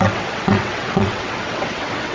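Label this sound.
wood chopping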